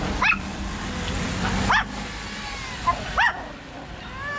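A dog barking, three sharp barks about a second and a half apart.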